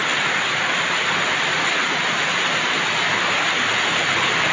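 Heavy tropical rain pouring down steadily, a dense even hiss of rain falling on the road and surrounding surfaces.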